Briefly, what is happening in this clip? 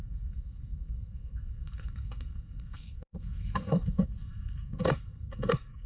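Camp cooking sounds.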